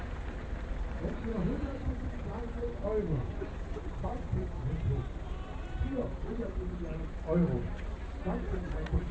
Deutz, Cologne, Germany - demonstration against right wing movement
some sounds from a demonstration against a recent weird right wing movement, which tried to gather in Cologne, unsuccessfully
(Sony PCM D50, OKM2)